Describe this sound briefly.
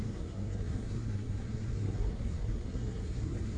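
Harley-Davidson Low Rider's Milwaukee-Eight 107 V-twin running while the bike is ridden, with heavy wind rush over the microphone.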